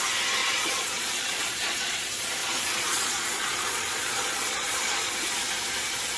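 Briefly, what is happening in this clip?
Kitchen sink pull-out sprayer spraying a steady stream of water onto the leaves of a potted plant in the sink, soaking it.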